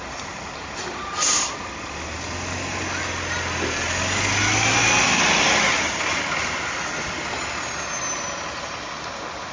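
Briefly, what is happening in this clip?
Nova Bus LFS city bus running at a stop.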